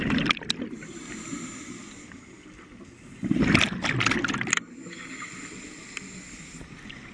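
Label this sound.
scuba regulator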